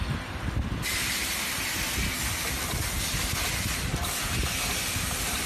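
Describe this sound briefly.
Automatic snap button attaching machine running while plastic overall film is fed and crinkled under its head. A steady hiss carries throughout.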